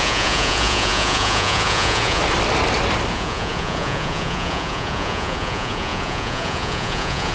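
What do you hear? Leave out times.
Military convoy of army trucks and an armoured vehicle driving by.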